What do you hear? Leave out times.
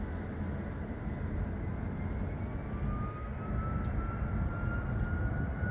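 Boeing 757 freighter's twin Pratt & Whitney PW2040 turbofans running with a steady jet rumble.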